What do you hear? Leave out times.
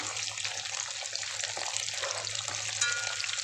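Food deep-frying in hot oil in a black iron kadai: a steady sizzle, with a few light clicks as the steel ladle turns the pieces.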